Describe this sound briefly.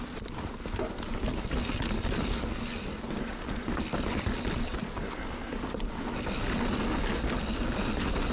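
Mountain bike being ridden over rocky singletrack, heard on a GoPro: continuous tyre and wind noise with frequent rattles and knocks from the bike over the rock.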